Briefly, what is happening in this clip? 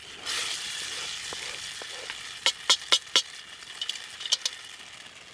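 Gravy bubbling and sizzling in a cast iron Dutch oven as a wooden spoon stirs it, with several sharp knocks of the spoon against the pot.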